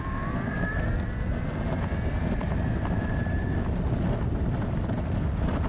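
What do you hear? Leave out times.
Six-wheel electric skateboard riding on asphalt.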